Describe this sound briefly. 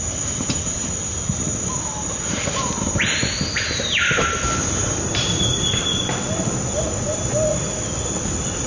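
Amazon rainforest insects keeping up a steady, high-pitched chorus.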